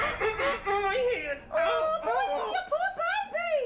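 A man's wordless yelling and whining in pain, the pitch swooping up and down, from a hand burned on a hot stove, with some giggling.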